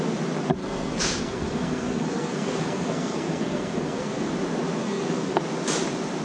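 Steady rush of wind and sea on the open deck of a cruise ship under way, with two brief hissing swells, about a second in and again about six seconds in.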